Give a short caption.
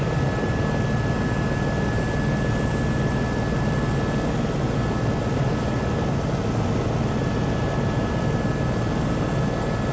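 Helicopter in flight heard from inside the cabin: a loud, steady engine and rotor drone with a thin, steady high whine over it.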